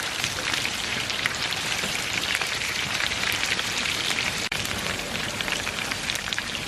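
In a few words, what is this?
sizzling meat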